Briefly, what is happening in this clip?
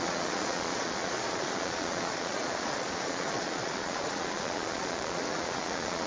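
Heavy rain pouring down in a downpour.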